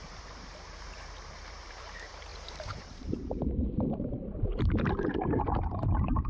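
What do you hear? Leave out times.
Shallow creek water flowing over rocks.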